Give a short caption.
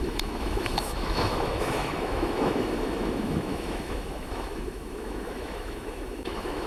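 Wind buffeting the microphone over the wash of waves against a sea wall.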